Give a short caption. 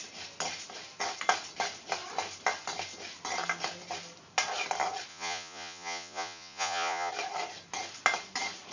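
Metal ladle stirring urad dal and chana dal roasting in a little oil in a hammered metal kadai.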